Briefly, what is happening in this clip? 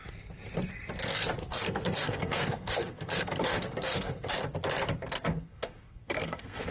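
Hand ratchet with a 10 mm socket clicking in quick runs of strokes, with short pauses between, as it tightens the bolts of a trunk latch assembly.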